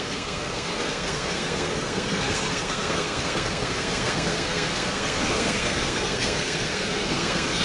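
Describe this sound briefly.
Heavy rain and hail falling hard in a violent storm: a dense, steady rush with scattered sharp hits.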